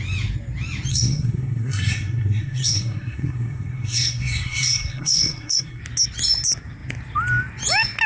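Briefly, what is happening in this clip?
Indian ringneck parrot calling in bursts of short notes that slide up and down in pitch.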